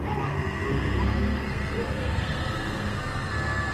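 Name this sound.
beard trimmer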